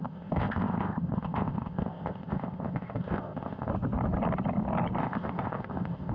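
Water noise heard through an underwater camera: a steady low hum under constant crackling, with a louder rush of noise about half a second in.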